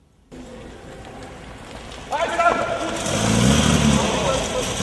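Several people talking, with a car engine revving briefly about three and a half seconds in.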